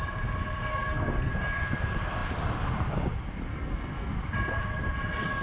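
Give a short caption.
Wind rushing over the camera microphone of a moving bicycle.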